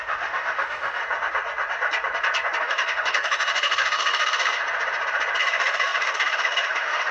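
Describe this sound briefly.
Sound decoder in an N gauge Class 25 model playing a recorded Sulzer diesel engine through a tiny sugar-cube speaker, thin with almost no bass.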